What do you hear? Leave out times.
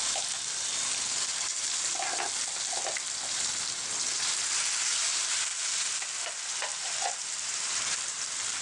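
Hot oil tempering in a kadai sizzling steadily as a wet ground onion and green chilli chutney is tipped in and fries.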